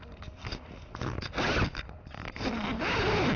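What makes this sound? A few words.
scraping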